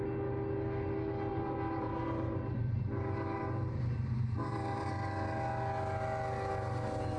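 Canadian National freight train's lead diesel locomotive sounding its multi-chime air horn in long blasts, broken twice by short gaps, over the low drone of its diesel engines as it comes up and passes. The horn's pitch drops slightly near the end as the locomotive goes by.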